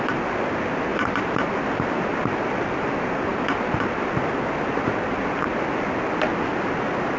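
Scattered light clicks and ticks over a steady hiss: about a dozen at uneven intervals, several close together about a second in.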